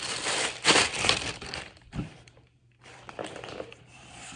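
Plastic packaging crinkling and rustling as snack and candy packets are handled and lifted out of a cardboard box, in bursts, with a light knock about two seconds in.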